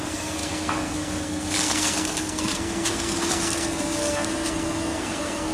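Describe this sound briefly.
Komatsu PC200 excavator's diesel engine running under load while it digs, a steady hum with a higher whine that drifts slightly in pitch.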